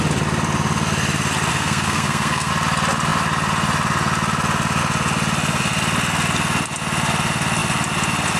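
Small engine of a Merry Tiller running steadily under load as its tines churn garden soil, with a brief dip in level about six and a half seconds in.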